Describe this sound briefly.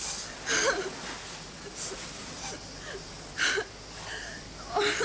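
A young man crying, with about five short, breathy sobs at irregular intervals, his face buried in a cloth.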